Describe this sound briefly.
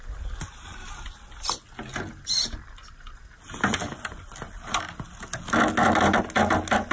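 An Element RC scale rock crawler clambering and tumbling over boulders: scattered clicks and knocks of its tyres and plastic body on stone.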